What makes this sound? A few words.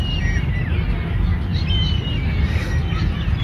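crow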